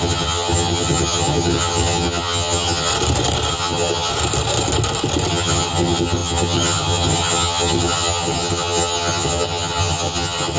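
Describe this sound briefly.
Motor-driven stirrer base running steadily, spinning a vortex in a water-filled glass cylinder.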